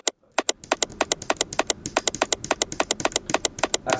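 A small push-button switch clicked rapidly over and over, about seven sharp clicks a second, some in quick press-and-release pairs.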